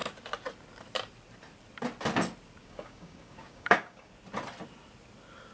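Several short, light clicks and clinks of small hard objects, scattered and irregular, with the sharpest one about three and a half seconds in.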